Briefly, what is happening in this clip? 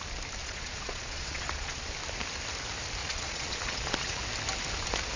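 Heavy rain falling, a steady hiss with many separate drops ticking on the plastic carrier bag that covers the camera.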